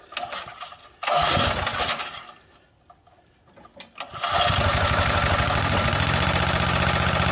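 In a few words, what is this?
mower engine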